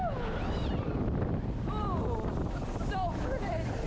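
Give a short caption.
Wind rushing over the microphone as a riding roller coaster train runs along its track, with riders screaming several times in rising-and-falling yells.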